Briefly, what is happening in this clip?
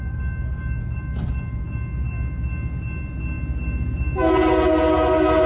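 Approaching train sounding its horn.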